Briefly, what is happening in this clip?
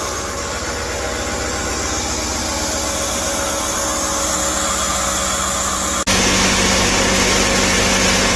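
Manure pump on a slurry tanker running steadily, engine-driven, as it sucks thick manure up from a barn cellar into the tank.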